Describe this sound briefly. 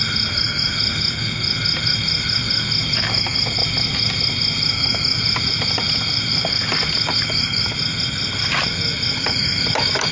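A steady, high-pitched rapid trill of night insects.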